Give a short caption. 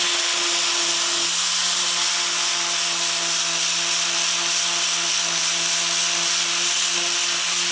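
Angle grinder with a sanding disc running steadily.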